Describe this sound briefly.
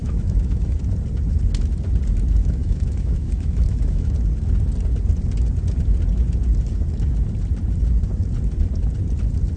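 Fire burning in a fireplace: a steady low rumble.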